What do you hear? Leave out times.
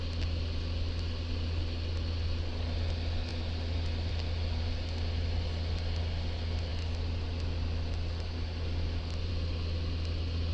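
Steady drone of a Socata TB10's four-cylinder Lycoming engine and propeller in cruise, heard inside the cockpit: a strong low hum under an even rush of air noise.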